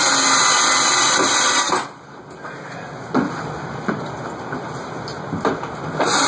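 Cordless power driver running twice for about two seconds each, near the start and again near the end, driving wood screws through a new steel door hinge into the wood. A few sharp knocks come in the quieter gap between.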